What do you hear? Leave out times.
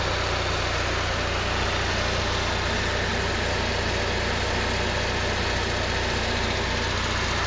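1994 Onan Cummins Emerald Plus 4000 RV generator's two-cylinder gasoline engine running steadily and loud, with a strong low hum. Freshly serviced with a new carburetor, fuel pump and circuit board, it has started and is making power.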